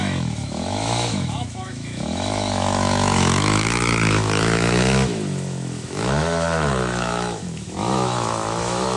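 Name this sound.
dirt bike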